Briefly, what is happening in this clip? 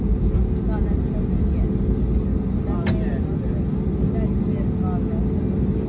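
Steady jet engine and cabin noise inside an airliner taxiing at low speed: an even low rumble with a constant hum. Faint voices are heard in the cabin.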